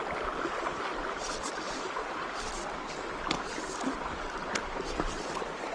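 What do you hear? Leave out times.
Shallow creek water running steadily over rocks.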